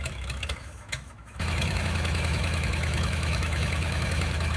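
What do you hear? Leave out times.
A 1952 Ford flathead V8 being started.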